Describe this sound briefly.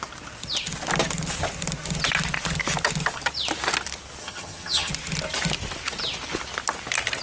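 Raw chicken feet being handled and sorted by hand between baskets: scattered clicks and light knocks.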